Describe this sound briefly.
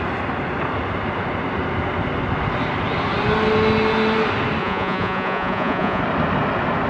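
Steady distant engine noise.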